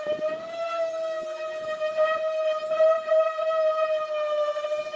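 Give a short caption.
Corded Chicago Electric (Harbor Freight) random-orbital DA sander with 80-grit paper running on a steel car door, stripping paint down to bare metal.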